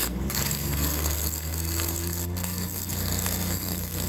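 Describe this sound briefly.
A welding machine's engine runs with a steady low hum.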